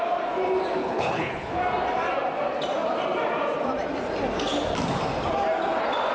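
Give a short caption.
Volleyballs being struck and bouncing on a hard indoor court, a scatter of sharp slaps echoing in a large sports hall, over a steady murmur of voices.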